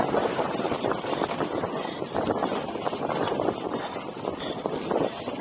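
Mountain bike descending a dry dirt trail, heard from a helmet-mounted camera: a steady rush of tyres and air with constant small clicks and rattles from the bike over the bumps.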